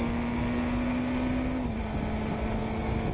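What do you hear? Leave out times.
Suzuki Bandit 600's inline-four engine pulling on the road, with heavy wind noise on the microphone.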